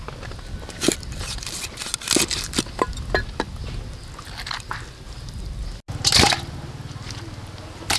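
Cleaver chopping a large fish into steaks on a wooden chopping board: a series of sharp knocks, irregularly spaced, the loudest about six seconds in.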